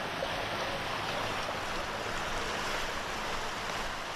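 Surf washing onto a sandy beach, a steady rush of breaking waves that swells louder in the second half.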